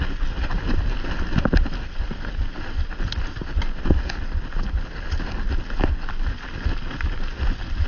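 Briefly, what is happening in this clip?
Mountain bike riding over a dry, leaf-strewn dirt trail: a steady tyre rumble with frequent sharp rattles and knocks as the bike goes over bumps.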